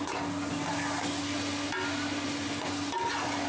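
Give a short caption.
Metal spoon stirring and scraping cooked sweetened rice around a large aluminium pot, with several sharper scrapes of the spoon against the pot over a steady sizzling hiss.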